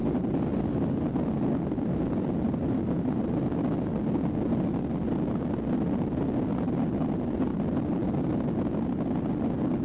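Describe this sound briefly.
Steady low rumble of a Boeing 737-400's CFM56 engines, heard inside the passenger cabin as the airliner taxis at low power, with no change in pitch or loudness.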